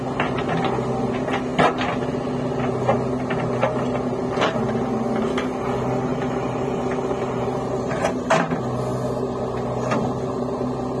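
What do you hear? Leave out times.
JCB 3DX backhoe loader's diesel engine running steadily under load as the backhoe arm digs and dumps soil, with scattered short knocks and clanks.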